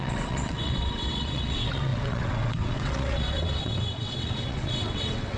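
A big knife chopping into palmyra palm fruits, landing as a few sharp knocks about two seconds apart. Under it runs a steady rumble of street traffic, with a high beeping tone sounding twice.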